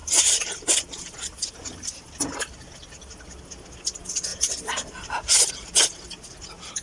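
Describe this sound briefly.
Close-up chewing of raw vegetables, including bitter gourd and leafy greens: irregular sharp crunches and wet mouth sounds.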